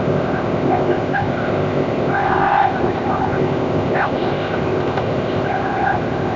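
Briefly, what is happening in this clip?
Steady outdoor hum and noise at a football field in snow.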